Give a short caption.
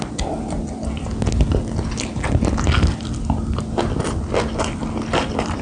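Close-miked chewing of food, with many small crunching bites and wet mouth clicks.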